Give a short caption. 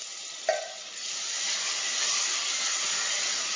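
Canned chopped tomatoes sizzling in hot ghee and fried onions in an aluminium pressure cooker as they are poured in and stirred.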